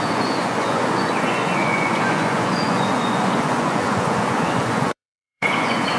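Shallow stream running over stones, a steady rush, with faint bird chirps now and then. The sound cuts out completely for about half a second near the end.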